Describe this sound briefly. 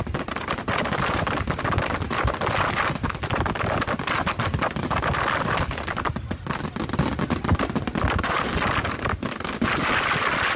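Fireworks going off in a dense barrage: rapid, overlapping bangs and crackling with hardly a break.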